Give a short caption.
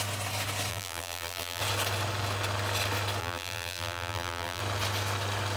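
Water bubbling and crackling in a steel pot of clams on an induction cooktop, under a steady low hum.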